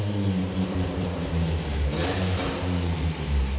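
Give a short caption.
Hyundai HB20's 1.0 three-cylinder engine revved repeatedly while stationary, with its remote-controlled exhaust cutout valve open so the exhaust sounds sportier than stock.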